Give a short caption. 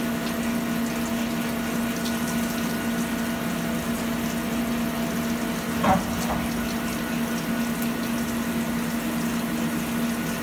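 CNC lathe taking a cut on a steel disc under flood coolant: a steady machine hum with a few fixed tones over the hiss of coolant spray.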